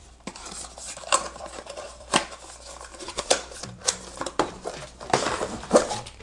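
Cardboard box packaging handled by hands: the lid and card inserts tapping and scraping, with scattered light clicks and knocks about once a second and a short rustle of card near the end.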